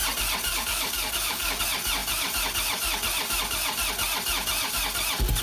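Harley-Davidson Evolution V-twin turned over by its electric starter for about five seconds, with the choke on, while the empty float chamber of a newly fitted Mikuni carburettor fills with petrol. Near the end the engine catches and fires in loud, uneven low thumps.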